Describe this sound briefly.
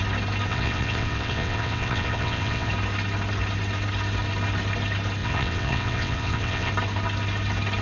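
AEG 8000 Series Lavamat washing machine's drain pump running, pumping water out of the drum: a steady low hum with rushing, gurgling water.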